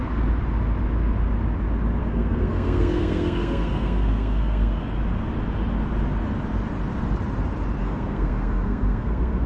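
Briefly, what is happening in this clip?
City street traffic: a steady rumble of cars and other vehicles running and passing by.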